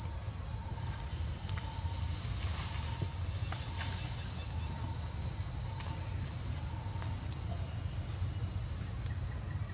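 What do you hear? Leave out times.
A steady, high-pitched insect chorus sings without a break.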